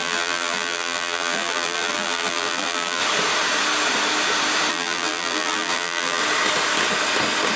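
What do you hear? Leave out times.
Electric hand mixer running steadily, its beaters whipping eggs in a stainless steel pot to a pale foam for sponge batter.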